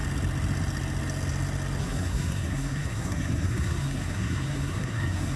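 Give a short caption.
Massey Ferguson GC1723E subcompact tractor's three-cylinder diesel engine running steadily.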